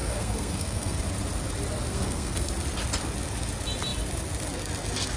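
Busy street ambience: a steady low rumble of traffic with faint voices in the background. A few light clicks come near the middle.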